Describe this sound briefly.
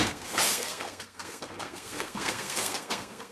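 Shipping paper being torn and pulled off a cardboard box, in several rough, noisy bursts of ripping and crinkling.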